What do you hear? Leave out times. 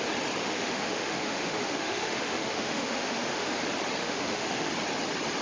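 A river's whitewater rapids rushing: a steady, even noise of running water that does not change.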